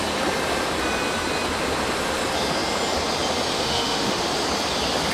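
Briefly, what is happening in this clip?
Steady rushing of a forest stream, with a few brief high whistles over it.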